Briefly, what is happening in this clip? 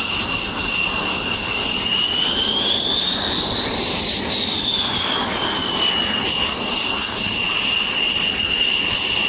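The turbofan jet engine of a Northrop Grumman X-47B running at low power on a carrier deck: a steady high-pitched whine over a rush of exhaust noise.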